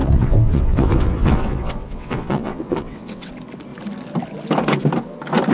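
Scattered clicks and knocks of fishing rods and gear being handled aboard a small boat, over a low rumble that fades out about halfway through and comes back near the end.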